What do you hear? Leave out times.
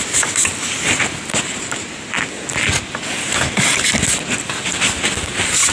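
Irregular knocks, scrapes and rustling of a climber stepping down a bamboo tree ladder (sigai) lashed to a tall trunk, with clothing rubbing against the camera.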